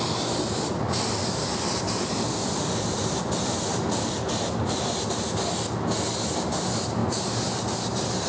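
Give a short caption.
Gravity-feed paint spray gun spraying with a steady air hiss, cutting out briefly many times as the trigger is released between passes.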